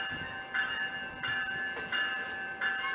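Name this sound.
bell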